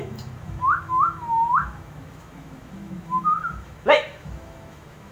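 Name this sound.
whistling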